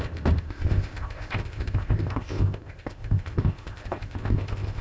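Mountain bike riding over rough ground, with irregular rattling knocks from the bike over a continuous low rumble.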